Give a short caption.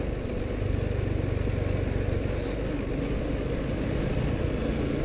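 Motorcycle engine running steadily while riding.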